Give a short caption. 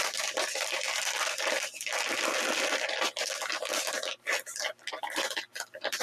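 Clear plastic bags crinkling and rustling in quick, irregular bursts as they are handled and stacked with folded fabric inside.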